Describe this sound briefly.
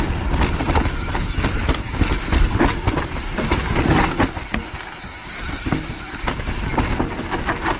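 Mountain bike clattering and rattling as it rides over roots and small drops on a wet trail, with a steady low rumble of wind on the microphone.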